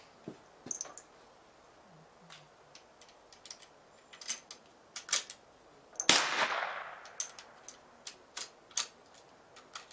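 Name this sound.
gunshot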